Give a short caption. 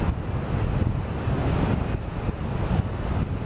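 Wind buffeting the microphone on a scooter ride.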